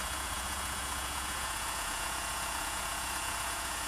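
Singer 401A vintage sewing machine running at a steady fast speed, its needle stitching a cam-driven decorative stitch pattern with a rapid, even rhythm over a constant motor whine.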